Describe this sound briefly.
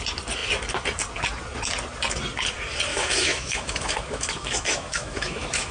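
Close-miked eating sounds of rice and fish curry eaten by hand: chewing and wet mouth smacks, heard as irregular small clicks.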